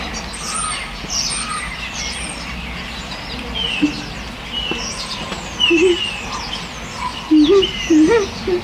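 Garden birds chirping and twittering throughout, with a few short, louder, low wavering calls in the last few seconds.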